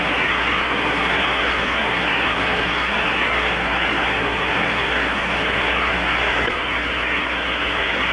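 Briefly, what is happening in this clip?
Steady radio hiss on the Apollo spacecraft-to-ground voice loop with nobody talking, over a faint low hum.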